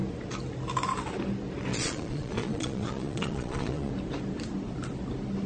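Someone crunching and chewing a crisp snack: a scatter of sharp crackles and crunches at irregular intervals.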